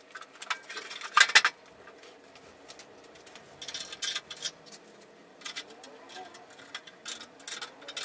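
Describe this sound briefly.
Irregular metallic clicks and clinks of bolts, washers and a hand tool as steel stand legs are bolted onto a Lumberjack BS254 bandsaw, over a faint steady hum.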